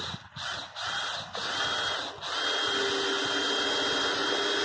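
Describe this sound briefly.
Cordless drill driving a screw into a wooden coop frame. It runs in three short bursts.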